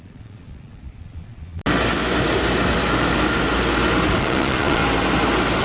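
A faint low outdoor rumble, then, about one and a half seconds in, a sudden cut to a wheel loader's diesel engine running loud and steady, with a deep hum underneath.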